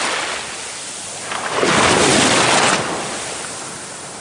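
Ocean surf: a wave swells and breaks about two seconds in, then washes away.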